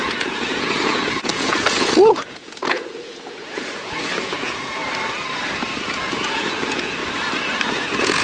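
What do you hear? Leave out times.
Cube Stereo Hybrid 160 SL e-mountain bike descending a dirt forest trail: a continuous rumble and rattle of knobby tyres over soil, roots and leaves, with scattered sharp clicks and knocks from the bike.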